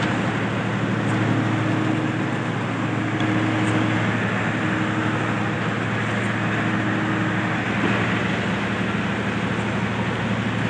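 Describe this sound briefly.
A steady low engine hum runs throughout, typical of a concrete mixer's or generator's motor on a building site.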